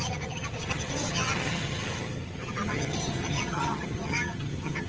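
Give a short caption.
Car cabin noise while driving at low speed: a steady low engine and road rumble.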